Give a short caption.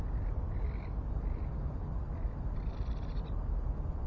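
A small animal calling.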